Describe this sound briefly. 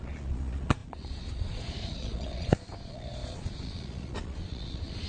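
Small birds chirping and calling again and again, with a few sharp knocks.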